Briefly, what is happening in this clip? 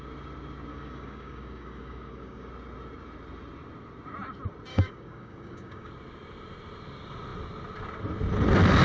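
Antonov An-2's single nine-cylinder radial engine droning steadily as heard inside the cabin.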